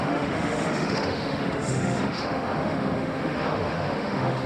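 Airbus A320 jet airliner on landing approach, its engines a steady rushing noise.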